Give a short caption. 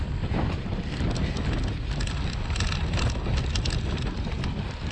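Wind buffeting the microphone of a cyclocross bike's onboard camera at race speed on a dirt trail, a steady low rumble.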